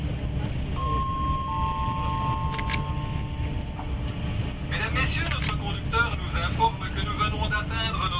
Thalys, announcement, 300 km/h
Promotional tour of Thalys train from Liège to Brussels. Conductor's announcement that max. speed of 300 km/h has just been reached. Binaural. Zoom H2 and OKM ear mics.